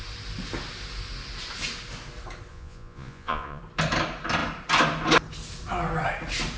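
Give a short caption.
Metal clunks and knocks as a coilover strut is worked up into a Fox Body Mustang's front strut tower: a stretch of faint handling.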